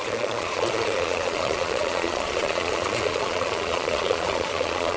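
Steady trickling and splashing of water running down a stacked-stone waterfall feature into a swimming pool.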